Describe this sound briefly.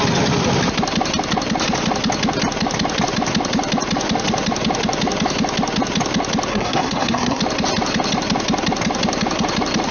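Small antique single-cylinder stationary engine running, with a rapid, even beat.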